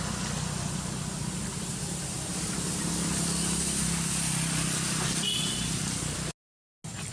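Steady low hum of a motor vehicle engine running, with a brief high squeak about five seconds in. The sound cuts out completely for about half a second near the end.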